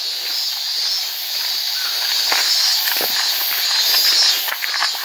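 Steady high-pitched buzz of insects from the surrounding forest, with a higher pulsing chirp repeating about twice a second, over footsteps on a dirt trail.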